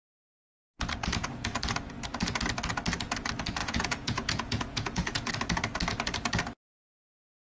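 Rapid, irregular clicking like fast typing on a computer keyboard. It starts abruptly about half a second in and cuts off abruptly near the end.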